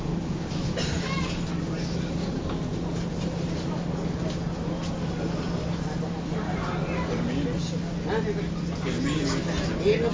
driving with tram 15 from the city centre to suburb
Antwerpen, Belgium